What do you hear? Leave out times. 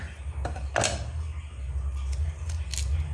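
Kitchen knife chopping onion on a wooden chopping board: a few separate sharp chops.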